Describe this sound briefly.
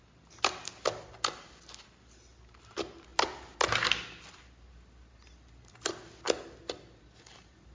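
Glitter slime being poked, pressed and folded by fingers, giving irregular runs of sharp clicks and pops.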